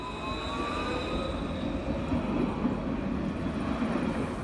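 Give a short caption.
Alstom Citadis light-rail tram pulling away from the platform and passing close by.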